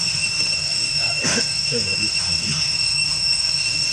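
Insects droning in a steady, unbroken high-pitched chorus, with faint low voice-like sounds underneath and a brief click about one and a half seconds in.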